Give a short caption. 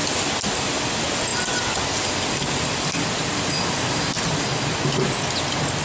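A few sharp plastic clicks as the electrical connectors are pushed onto the ignition coils of a Toyota 1.5-litre engine.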